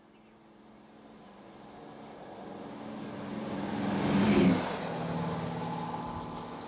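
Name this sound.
locomotive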